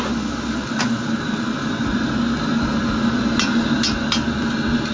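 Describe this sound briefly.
Stainless-steel wok ladle and perforated strainer clanking against the wok and each other, a dozen or so sharp knocks spread out, over the steady rush of a restaurant wok burner.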